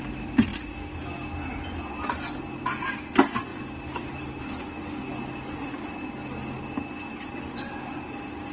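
Metal pole tube of a garment steamer clinking and knocking against the steamer's plastic base and fittings as it is handled: a few sharp knocks, the loudest about three and a half seconds in, over a steady low hum.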